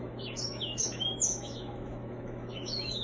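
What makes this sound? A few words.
songbird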